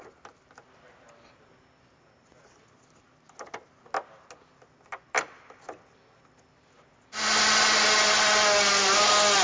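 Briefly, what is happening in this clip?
Scattered clicks and knocks of hand tools on the engine's fan and shroud.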